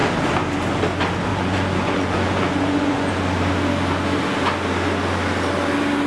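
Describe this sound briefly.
PeruRail passenger train carriages rolling past on the track: a steady low hum and rumble.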